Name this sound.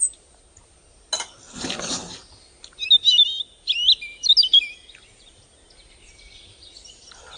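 bird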